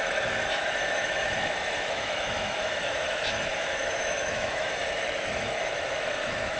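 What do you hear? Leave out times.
O scale model freight train rolling by: a steady whir and rumble of metal wheels running on the track, with a couple of faint clicks.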